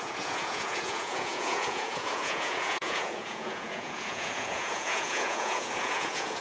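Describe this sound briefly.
Jet noise from a Blue Angels F/A-18 Hornet's twin turbofan engines as the jet passes low with its landing gear down.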